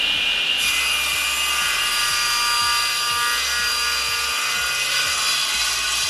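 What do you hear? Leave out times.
SIP 01332 10-inch cast iron table saw running at full speed with a steady high whine.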